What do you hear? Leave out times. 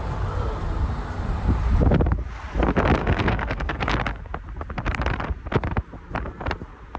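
Wind buffeting a phone's microphone over the steady low rumble of a moving vehicle.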